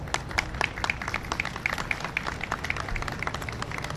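Light, scattered applause from a small crowd: separate hand claps, several a second, at no steady rhythm.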